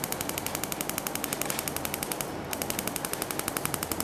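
Gas hob's electric spark igniter clicking rapidly and evenly, about a dozen clicks a second, with a short break a little past the middle.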